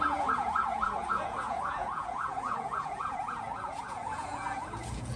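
Ambulance siren in a fast yelp, rising and falling about three to four times a second, fading out about four seconds in. A low rumble comes up near the end.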